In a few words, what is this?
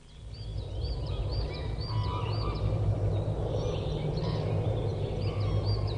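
birds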